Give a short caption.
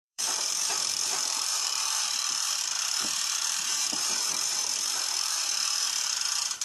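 A handheld power drill driving the KO Mover's gear mechanism on a cattle crush.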